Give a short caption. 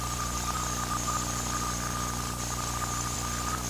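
A steady high-pitched whine over a low electrical hum and constant hiss, unchanging throughout: noise on an old videotape's soundtrack rather than game sound.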